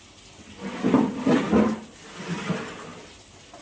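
Water sloshing in a large tub of washing-up water as plates are pushed down and moved around in it, loudest about a second in with a smaller slosh near the end. A tap runs steadily into the tub underneath.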